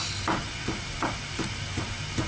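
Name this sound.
knife chopping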